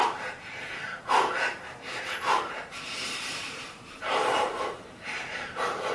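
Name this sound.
breathing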